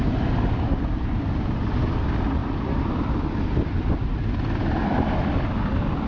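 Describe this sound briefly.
Steady low rumble and wind noise on the open deck of a ferry under way.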